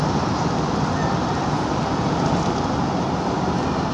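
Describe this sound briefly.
Steady road and engine noise of a car travelling at speed on a multi-lane highway, heard from inside the cabin: an even low rumble with no sudden events.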